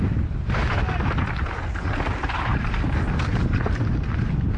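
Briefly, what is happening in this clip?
Wind buffeting a helmet-mounted action camera's microphone at speed, over the continuous rattle and knocking of a mountain bike's tyres and frame running down a rocky, gravelly trail.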